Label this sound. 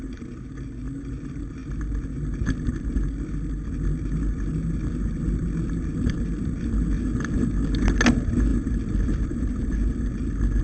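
wind noise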